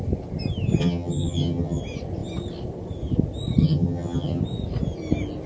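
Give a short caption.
Birds calling: many short, quick calls in a rapid, overlapping series. Wind rumbles on the microphone underneath.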